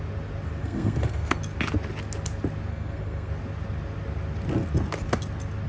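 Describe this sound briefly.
Handling noise from boxed lighters in plastic sleeves.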